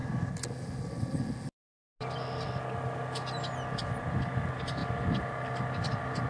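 Steady low mechanical hum with a few faint, short high chirps and clicks over it. The sound cuts out completely for about half a second a little over a second in.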